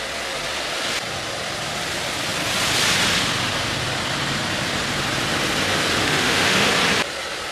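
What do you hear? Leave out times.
Handheld electric hair dryer running, a steady rush of blown air with a faint motor whine.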